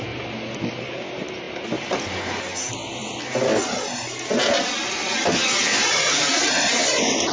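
A car driving on a wet highway, heard from inside the car: a steady hiss of road noise and tyre spray that swells near the end, with a few sharp thumps and knocks about halfway through.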